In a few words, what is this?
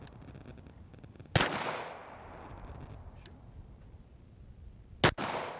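pistol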